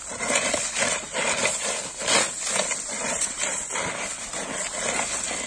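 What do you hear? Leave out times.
Homemade flat steel weeding blade on a wooden handle scraping back and forth through dry soil, cutting weeds: quick repeated rough scraping strokes.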